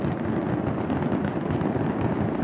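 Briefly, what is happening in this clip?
A large fireworks display fired from a skyscraper and nearby rooftops: a dense, unbroken barrage of bangs and crackling that runs together into one continuous wash of sound.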